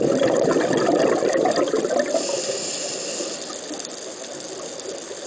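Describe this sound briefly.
Scuba diver breathing through a regulator, heard underwater.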